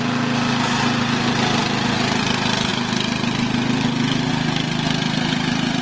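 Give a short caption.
Small petrol engine of a four-wheel-drive power barrow running steadily under load.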